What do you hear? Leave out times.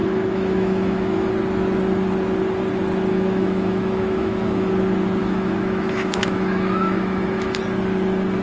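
Steady low electrical hum over faint hiss.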